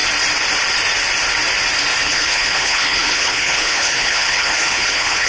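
Chicken pieces sizzling in a frying pan with their soy-and-vinegar sauce: a steady hiss.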